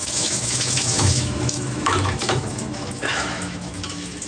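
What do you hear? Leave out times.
Water spraying from a handheld shower head onto hair and splashing into a bathtub as the hair is rinsed.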